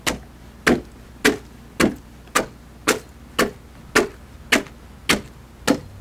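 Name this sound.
axe chopping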